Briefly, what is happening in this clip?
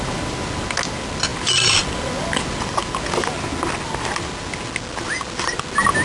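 Scattered light clicks and taps of a metal spoon against a ceramic plate as an egg is broken open.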